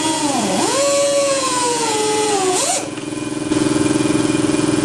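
Angle grinder cutting through an old differential carrier bearing to get it off the carrier. Its pitch dips sharply as the disc bites about a second in, recovers, and the grinder stops near the middle. A steady, rapidly pulsing machine hum follows.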